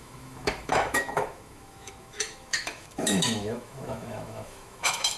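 Metal tongs clinking and scraping against a stoneware fermenting crock and glass jars while sauerkraut is transferred. A sharp clink about half a second in is the loudest, with scattered lighter clinks after it.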